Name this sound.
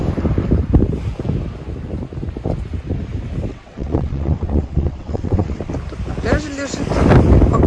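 wind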